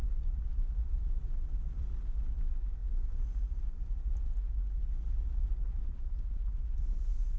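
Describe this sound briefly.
Jeep Wrangler JL Rubicon driving along a dirt trail: a steady, loud low rumble of the vehicle in motion.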